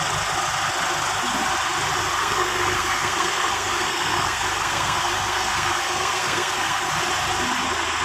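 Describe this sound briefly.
Farm tractor's diesel engine running steadily.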